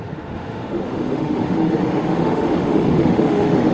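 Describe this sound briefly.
Street traffic.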